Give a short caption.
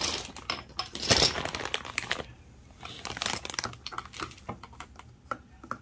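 Plastic bags and packaging of craft supplies crinkling as they are rummaged through. It comes in irregular bursts.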